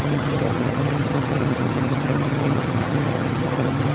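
A steady low mechanical hum made of a few fixed tones over a faint hiss.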